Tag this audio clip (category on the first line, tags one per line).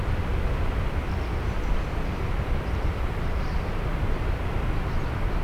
Soundscapes > Urban
2025
81000
Albi
Binaural
birds
City
field-recording
France
FR-AV2
Friday
garden
grey-sky
in-ear
in-ear-microphones
July
Morning
Occitanie
OKM1
OKM-I
Soundman
Tarn
Tascam